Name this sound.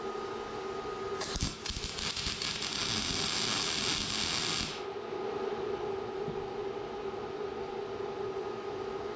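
TIG welder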